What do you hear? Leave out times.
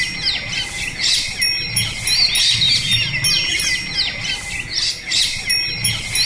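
Birds chirping and calling repeatedly over a steady high-pitched background.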